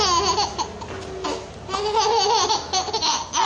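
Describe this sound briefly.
A baby laughing in four high-pitched bursts while being swung.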